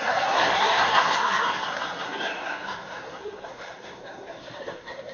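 Comedy club audience laughing, swelling at the start, peaking about a second in, then fading to scattered chuckles.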